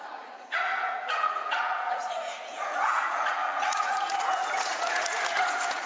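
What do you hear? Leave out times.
Dog barking and yipping repeatedly in an echoing hall, each bark trailing off.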